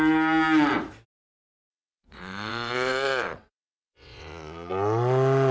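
Cow mooing three times. Each moo lasts a second or more, with short silences between.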